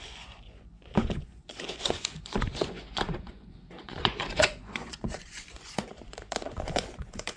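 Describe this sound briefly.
A paper band being torn and pulled off clear plastic takeaway food containers, with a run of irregular crinkling and crackling from the thin plastic lids as they are handled.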